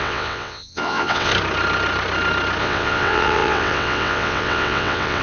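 Tractor engine running steadily. It fades and drops out just before half a second in, then cuts back in abruptly and runs on steadily.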